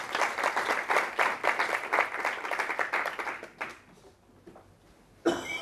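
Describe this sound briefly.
Audience applauding.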